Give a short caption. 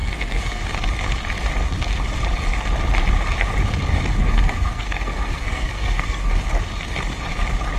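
Wheels rolling and crunching over a gravel road, with wind rumbling on the microphone.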